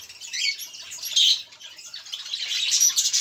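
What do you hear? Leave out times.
A flock of budgerigars chattering and warbling, a dense, unbroken stream of short, high chirps with wing flutters now and then.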